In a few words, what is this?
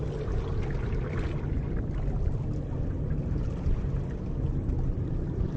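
waves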